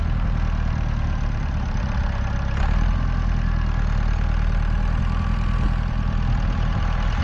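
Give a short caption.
Massey Ferguson tractor's diesel engine running steadily while the tractor works its front-end loader, loading chicken manure into a spreader.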